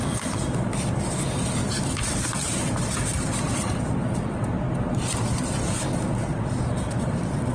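Model kit's paper instruction sheet rustling and crinkling as it is handled, with short crackles mostly in the first half, over a steady low hum.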